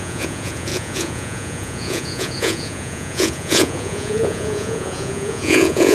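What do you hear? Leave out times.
Ripe jackfruit being pulled apart by hand, with short ripping and rustling sounds as pods and fibrous strands tear from the sticky rind.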